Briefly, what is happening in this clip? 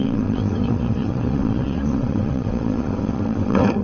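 Steady low rumble of a car's engine and tyres on a wet, slushy road, heard from inside the cabin.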